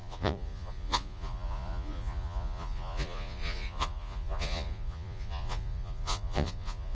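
A plastic toy package being worked at by hand as it resists opening, with scattered sharp plastic clicks and knocks close to the microphone. A steady low rumble runs underneath.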